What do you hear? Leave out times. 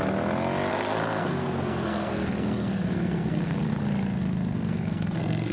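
Big-twin bagger motorcycles racing past, several engines revving hard at once as they accelerate through the corners.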